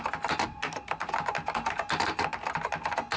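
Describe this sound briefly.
Fast, continuous typing on a vintage Zenith mechanical keyboard with ALPS key switches: a dense run of sharp key clicks.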